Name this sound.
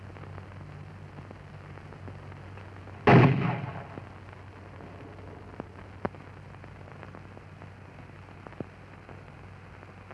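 mortar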